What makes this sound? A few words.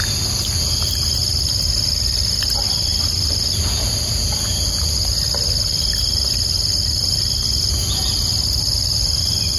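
insects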